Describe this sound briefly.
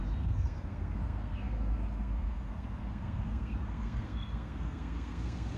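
Street ambience.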